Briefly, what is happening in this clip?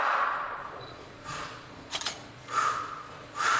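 Clean and jerk with a loaded barbell on a wooden lifting platform.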